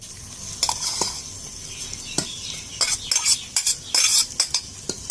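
A metal spoon clicking and scraping against steel as a tempering of oil, mustard seeds, cumin and curry leaves is tipped from its pan onto coconut chutney in a steel bowl. A run of sharp clicks is followed by a louder rasping rush near the end.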